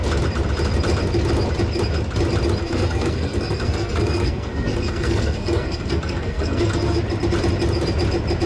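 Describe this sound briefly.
Tobu 6050 series electric train running steadily at speed, heard from the cab: a continuous rolling rumble of wheels on rail with a steady mid-pitched hum and a thin high whine.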